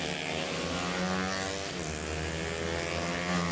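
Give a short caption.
Small underbone racing motorcycles revving hard through a tight corner, several engines at once, their pitch rising and falling as riders back off and accelerate past.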